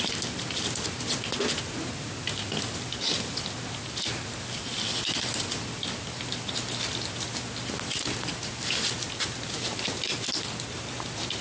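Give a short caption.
A pet striped skunk biting and chewing a small apple: faint, irregular crisp crunches and clicks of teeth on the fruit, over a low steady hum.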